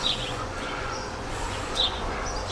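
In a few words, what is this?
bird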